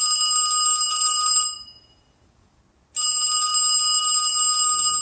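Telephone bell ringing twice, each ring about two seconds long with a silent pause of about a second and a half between them.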